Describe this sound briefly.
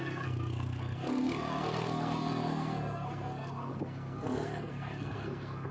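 ATV engine running as the quad bike drives over loose sand, its note rising and falling with the throttle.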